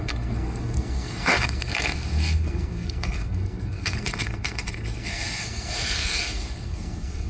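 Handling noises from a metal can of wet cat food being tipped out onto a paper plate: a sharp knock about one and a half seconds in, a few lighter clicks around four seconds, then a brief scraping rustle.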